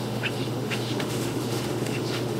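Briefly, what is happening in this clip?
Fresh cheese curds being chewed, giving off faint, short rubbery squeaks against the teeth: the squeak that marks curds as fresh.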